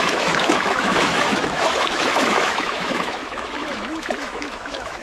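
Steady rushing of flowing water, easing off somewhat in the second half, with a short low thump near the end.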